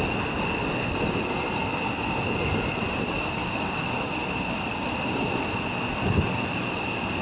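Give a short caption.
Crickets chirping in a steady, fast-pulsing high-pitched trill. Over it come dull, distant fireworks booms, three of them louder than the rest.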